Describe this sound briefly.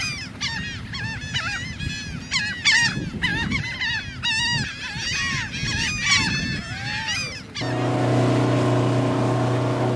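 A laughing gull colony calling, many birds at once with overlapping calls.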